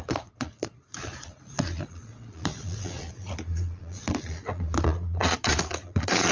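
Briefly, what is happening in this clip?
Unboxing: tape and a box seal being torn, with cardboard packaging and paper rustling and crinkling as it is handled. The sound comes in irregular bursts of tearing and rustling with short pauses between them.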